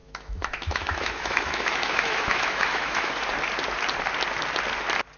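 Audience applauding: many hands clapping, building up within the first half second, holding steady, and then cutting off suddenly near the end.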